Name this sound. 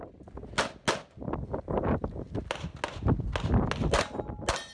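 pistol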